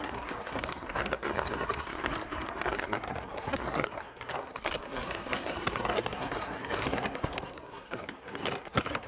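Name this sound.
plastic sheet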